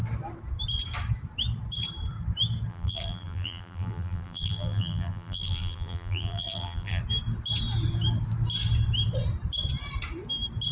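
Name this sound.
chipmunk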